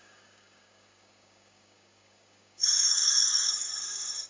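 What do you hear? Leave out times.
Breathing through a scuba regulator fitted to a Dräger full-face mask.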